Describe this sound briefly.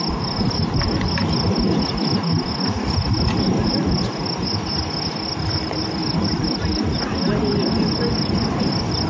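A steady, high-pitched insect trill, finely pulsing and unbroken, over an uneven low rumble on the microphone.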